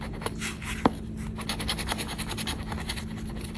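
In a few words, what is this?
scratch-off ticket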